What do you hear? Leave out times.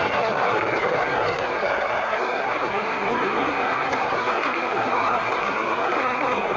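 OO gauge model train running along its track: a steady whirr from the motor and wheels with clicking over the rail joints.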